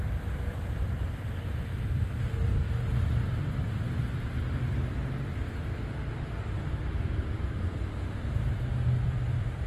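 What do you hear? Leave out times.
Traffic on a rain-soaked, flooded road: a steady hiss of tyres through water and spray, with the low drone of passing cars and trucks swelling and fading.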